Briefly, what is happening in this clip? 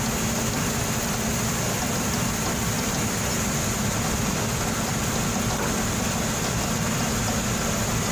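Continuous ship unloader running steadily with its intake buried in soybean meal, discharging the cargo hold: a constant machine hum with a steady low tone and a high hiss.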